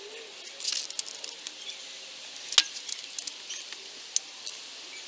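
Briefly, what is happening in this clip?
Small metallic clinks and clicks of hand tools working the cylinder head bolts of a Toyota 3S-FE engine during the final 47 ft-lb torque pass.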